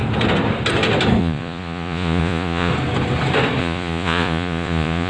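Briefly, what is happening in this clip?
Komatsu PC300 excavator's diesel engine running steadily under load as the bucket pushes against a cut granite block, with scattered knocks and scrapes of steel on stone.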